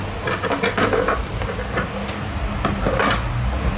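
Small Lego brick model being nudged and turned on a wooden tabletop: faint scattered clicks and taps of plastic on wood, with one sharper tap about three seconds in.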